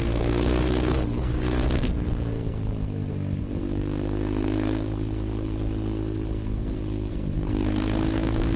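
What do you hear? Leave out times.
Husqvarna 630 supermoto's single-cylinder four-stroke engine, heard on board, running hard through bends: its note falls sharply and climbs again several times as the throttle is closed and reopened.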